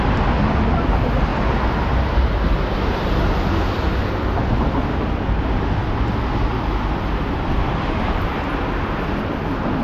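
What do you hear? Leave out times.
Steady city street traffic noise, a low rumble with a hiss over it.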